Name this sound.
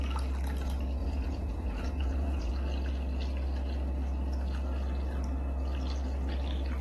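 pouring liquid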